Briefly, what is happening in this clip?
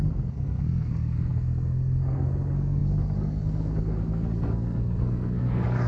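Yamaha MT-09's inline three-cylinder engine running steadily.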